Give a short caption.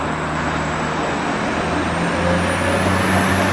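Class 175 diesel multiple unit approaching and passing underneath, its engines' low hum growing louder.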